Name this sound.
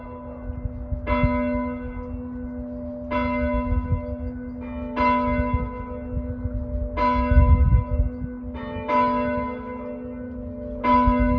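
church bell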